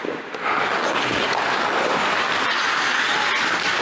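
Ice hockey rink sounds close to the goalie: skate blades scraping on the ice and equipment rustle, with a few sharp knocks. It is quieter for a moment at the start, then steady.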